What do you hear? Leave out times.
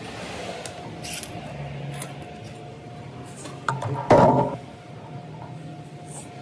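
Intermittent scraping and rubbing from hand-tool work.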